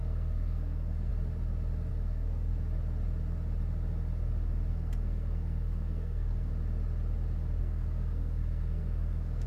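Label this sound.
UTV engine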